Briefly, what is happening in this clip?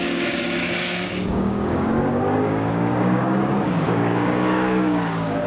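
Big racing V8 engines of historic sports cars, Lola T70 Mk3Bs with 5-litre Chevrolet V8s among them, passing at speed one after another. The engine note rises and falls through gear changes, and it changes suddenly a few times as one pass-by gives way to the next.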